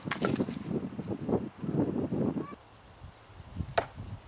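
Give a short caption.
Pulaski axe chopping firewood on a chopping block.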